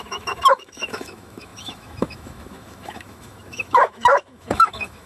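A dog barking: one short bark near the start, then three sharp barks in quick succession about four seconds in.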